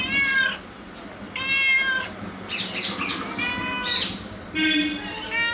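Orange tabby cat meowing over and over, a string of separate meows about a second apart.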